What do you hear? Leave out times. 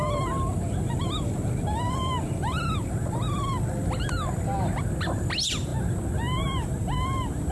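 Baby macaques giving repeated short, rising-and-falling coo calls, a steady string of plaintive cries with a few louder, shriller squeals mixed in.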